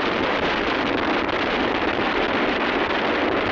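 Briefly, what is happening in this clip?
Bajaj Avenger 160 motorcycle riding at road speed: wind rushing over the microphone with the single-cylinder engine running underneath.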